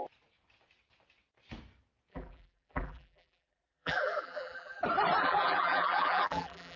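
A rising tone cuts off, then three dull thumps about half a second apart, then a loud burst of laughter. The laughter stops abruptly near the end, leaving a steady hiss.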